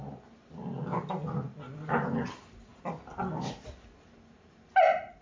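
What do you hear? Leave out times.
Two beagles play-fighting.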